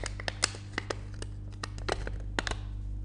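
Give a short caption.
Irregular small clicks and crackles of plastic drinking straws being pushed and twisted into a folded piece of aluminium drinks can.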